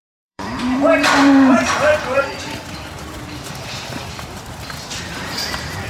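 Young black cattle mooing: one long low moo about a second in, followed by a couple of shorter calls.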